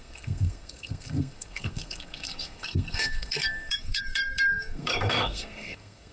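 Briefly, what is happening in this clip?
Hot water poured from a stainless steel kettle into a ceramic mug, among scattered handling knocks.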